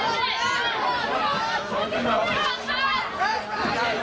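Crowd of spectators shouting and cheering, many high-pitched voices calling over one another without a break.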